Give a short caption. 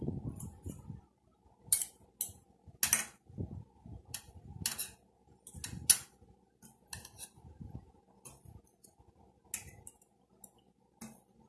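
Metal spoon and fork clinking against ceramic dishes, a dozen or so sharp clinks at uneven intervals, with dull low bumps between them.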